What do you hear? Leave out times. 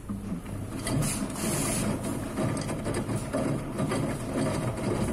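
Front-loading washing machine mid-wash.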